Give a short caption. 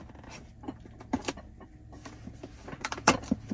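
A small knife slitting the seal of a cardboard product box, with scattered clicks and scrapes of the cardboard being handled.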